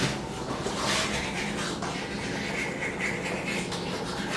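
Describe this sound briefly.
A toothbrush scrubbing teeth in quick back-and-forth strokes, a soft scratchy rasp.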